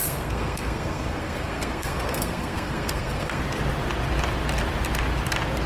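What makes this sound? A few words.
parts handling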